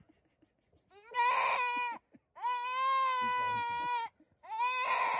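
Young male goat bleating in distress, three long, loud cries in a row starting about a second in, while it is held on its back and its scrotum is handled for castration.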